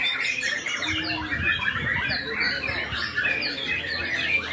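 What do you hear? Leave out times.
White-rumped shamas singing together: a dense, unbroken overlap of rapid chirps, whistles and trills.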